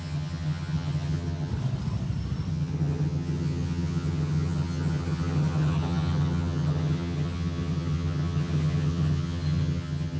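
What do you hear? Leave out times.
Motorcycle engines running in a group ride, heard from a moving motorcycle: steady engine and road noise.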